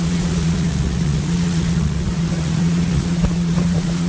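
Motorboat engine running at a steady cruising speed while towing a water-skier, a constant low hum under loud wind noise on the microphone and the rush of water.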